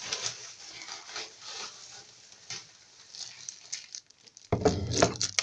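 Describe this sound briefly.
Handling of packaging: plastic wrapping and a cardboard box rustle and crinkle as a camera tripod is taken out.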